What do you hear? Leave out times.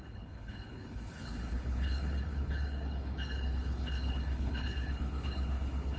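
Diesel freight locomotives of a Chicago South Shore & South Bend freight train passing close by with a deep steady engine rumble.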